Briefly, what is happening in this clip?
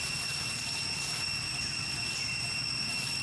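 Outdoor forest ambience: a steady high-pitched whine held at two pitches over a constant low rumble, with a few faint clicks.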